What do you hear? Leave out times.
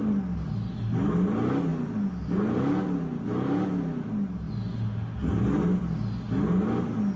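2011 Toyota Land Cruiser V8 with an aftermarket catback exhaust, downpipes and air intake, revved in repeated short throttle blips while stationary.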